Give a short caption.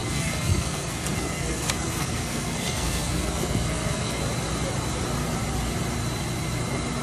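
Steady low mechanical hum with a few faint clicks of a knife working through a tuna head.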